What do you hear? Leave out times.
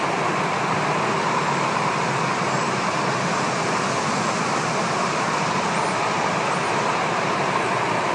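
Steady rush of a shallow river running over rocks and riffles below a low dam spillway.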